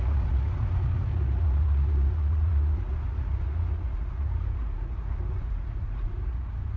Foley, Village, A Car, Passed By
Car, Public, Motor, Pass, Road, Countryside, Passing, Drive, Ride, Transport